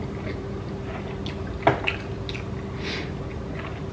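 Close-miked chewing of sushi: soft, wet mouth clicks and small squishes, with one sharper click about two seconds in, over a faint steady hum.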